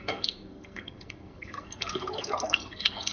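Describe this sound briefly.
Liquid soap being scooped from a stainless steel stockpot with a plastic measuring cup and poured into a plastic funnel, faint. A few light plastic knocks come first.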